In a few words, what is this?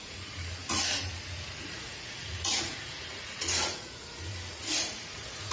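wok stirring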